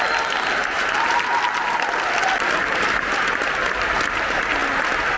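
Large theatre audience applauding: many people clapping at once in a dense, steady mass of claps.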